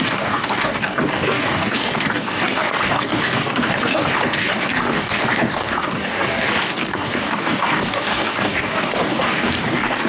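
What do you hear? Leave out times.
Kayak paddling: the paddle dipping and splashing, with water trickling and lapping around the hull in a continuous crackling wash.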